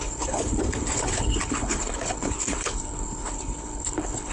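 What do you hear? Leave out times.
Cardboard retail packaging and a paper leaflet being handled: light rustling and scraping with a few sharp taps and clicks as the box lid and inner tray are opened.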